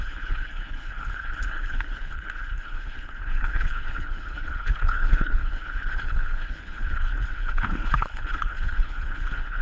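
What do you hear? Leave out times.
Mountain bike descending a trail at speed: wind buffeting the microphone and tyres rolling over dirt, with the chain and frame rattling and sharp knocks over bumps.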